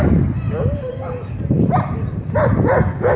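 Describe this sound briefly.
Dogs barking in short repeated calls, with voices talking in the background.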